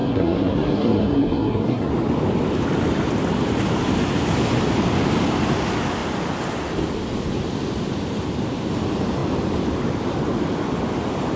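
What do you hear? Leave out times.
Ocean surf breaking and washing up the beach in a steady rush of foam, with wind buffeting the microphone.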